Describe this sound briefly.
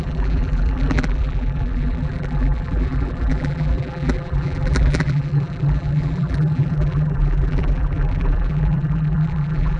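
MAZ-103 city bus heard from inside its cabin while driving: its diesel engine runs with a steady low drone that swells and eases, with a few sharp clicks and knocks from the bus along the way.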